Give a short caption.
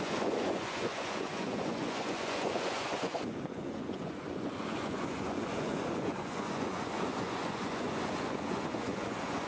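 Wind buffeting the microphone and sea water rushing along the hull of a sailing yacht under way, the noise swelling and easing with the gusts and waves.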